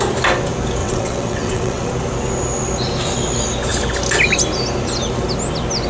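Metal tongs clicking against a stainless saucepan as fried chicken wings are lifted out of the oil, over a faint steady hiss. Near the end a bird chirps several times.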